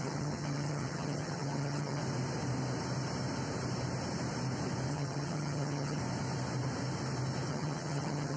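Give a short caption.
Steady low drone of a river passenger launch's engine under way, mixed with the rushing of churned water and wind.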